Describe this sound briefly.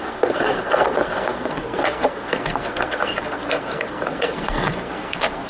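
Irregular light clicks and taps of a plastic headlight housing and its small hardware being handled and pressed into place.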